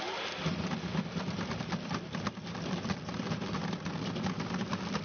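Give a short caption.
Stainless-steel vegetable centrifugal dewatering machine switched on with a click.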